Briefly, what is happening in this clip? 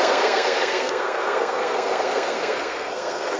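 Two model train locomotives, one of them a Taurus, running together on sectional track.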